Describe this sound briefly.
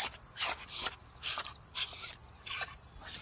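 Dog whimpering and yipping in many short, high-pitched squeals.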